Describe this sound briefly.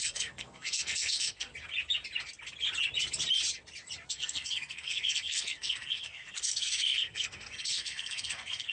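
Many small aviary birds chirping and calling together in a dense chatter of short, high calls.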